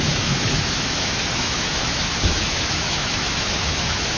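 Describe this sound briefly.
Rain-and-thunder ambience.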